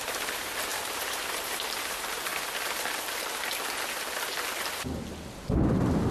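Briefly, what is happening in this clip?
Thunderstorm.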